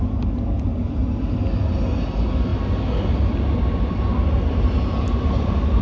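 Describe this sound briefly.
Oslo MX3000 metro train pulling away from a station, heard from inside the car: a steady low rumble of wheels on rail with a motor whine that rises in pitch as the train speeds up.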